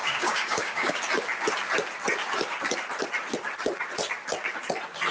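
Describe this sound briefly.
Audience applauding in a lecture hall.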